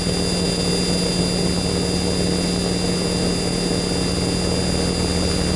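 Steady, unchanging drone with a constant electrical-sounding hum inside the cockpit of a T-28 Trojan in flight: engine and cockpit noise.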